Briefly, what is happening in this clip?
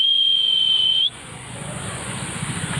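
An Indian ringneck parakeet whistling.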